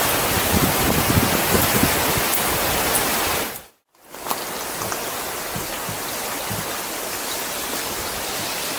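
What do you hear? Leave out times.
Steady rushing of fast-flowing river water, with low buffeting on the microphone.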